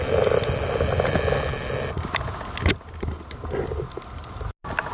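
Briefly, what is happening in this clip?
Underwater sound: a steady fine crackle of many small clicks.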